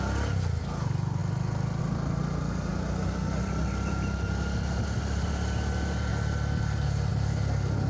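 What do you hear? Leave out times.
Bajaj V15 motorcycle's single-cylinder engine running under way.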